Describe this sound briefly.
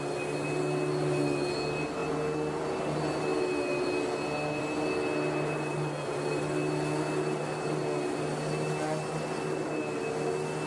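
Vacuum cleaner switched on.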